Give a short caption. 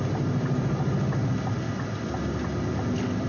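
Lorry's diesel engine running steadily while driving, heard inside the cab as a low hum with road noise.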